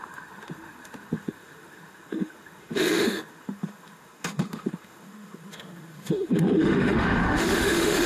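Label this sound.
scuba bubbles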